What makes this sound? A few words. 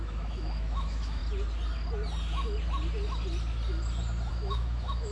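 animal calls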